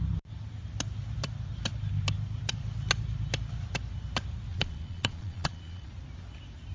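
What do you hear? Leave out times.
A knife blade chopping into hard, dry ground, digging a hole.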